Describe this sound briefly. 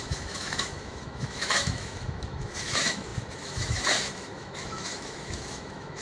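Clear plastic wrapping rustling and crinkling in irregular bursts as it is pulled off a microphone stand.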